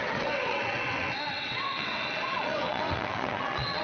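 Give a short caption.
A basketball being dribbled on a gym's hardwood floor, with repeated thumps, short squeaks of players' shoes on the floor and voices of players and spectators around, all echoing in a large gym.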